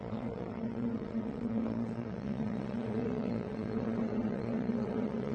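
Kyotei racing boats' two-stroke outboard motors running at speed, a loud steady drone that holds nearly one pitch with slight wavers.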